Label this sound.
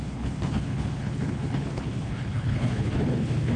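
ATV engine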